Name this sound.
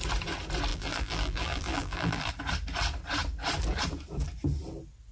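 slime mixing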